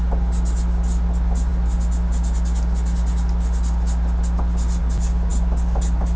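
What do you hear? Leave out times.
Marker pen writing on large paper sheets taped to a wall: a quick, continuous run of short strokes, with a steady low hum underneath.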